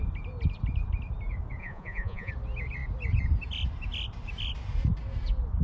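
Wild birds calling in the background: small songbirds chirping, with a quick run of short falling chirps about two seconds in and three louder notes after it. Low hooting notes come and go under the chirps, over a steady low rumble.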